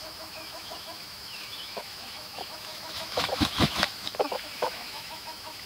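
Chickens clucking faintly, with a few short clucks bunched together a little past the middle.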